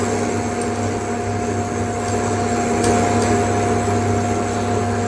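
Induction cooktop heating a pan: a faint, steady electrical hum with a thin steady whine.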